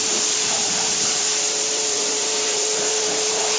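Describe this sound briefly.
Electric pressure washer running steadily: a constant motor-and-pump hum under the hiss of the high-pressure water jet spraying onto a car's body panels during a rinse.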